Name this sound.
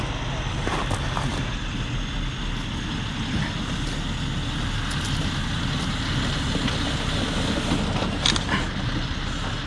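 truck engine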